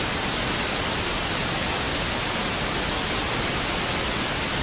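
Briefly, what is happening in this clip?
Steady, even hiss like static or white noise, unchanging in level, that cuts in abruptly.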